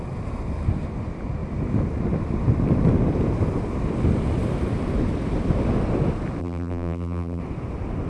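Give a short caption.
Strong sea wind buffeting the microphone in uneven gusts, with the surf of the sea beneath it.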